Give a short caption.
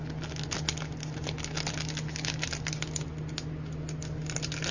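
Thin plastic packaging of a set of clear rubber-stamp-style stamps crinkling and crackling as fingers work at it, trying to get a stubborn pack open.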